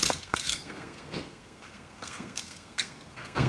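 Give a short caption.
Aluminium foil pie dishes and foil rings on springy wire being handled and bent into position: irregular crinkling and light metallic clicks, with a couple of soft bumps.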